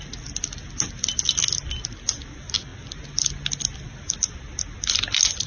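Heavy silver-tone metal chain necklace with oval pendants and ball beads clinking and jangling as it is turned over in the hands: scattered light clinks, with a louder cluster near the end.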